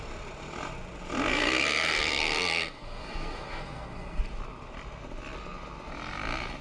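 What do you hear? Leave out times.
Dirt bike engine revving up and down as it is ridden over a motocross track, with a steady low rumble of wind on the microphone.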